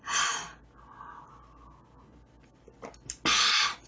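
A woman's breathy, satisfied exhale ('kya-ha') after a gulp of drink, near the end, with a shorter breath about half a second in and a couple of small clicks just before the exhale.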